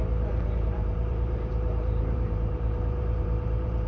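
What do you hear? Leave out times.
A boat's engine running with a loud, steady low drone.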